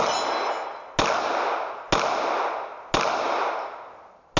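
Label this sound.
pistol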